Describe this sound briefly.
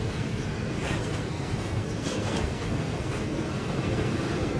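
Double-stack intermodal freight train's container well cars rolling past: a steady rumble of steel wheels on rail, with scattered clicks and knocks.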